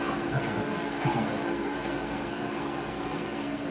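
Steady mechanical hum of room equipment, with a couple of faint short sounds about half a second and one and a half seconds in.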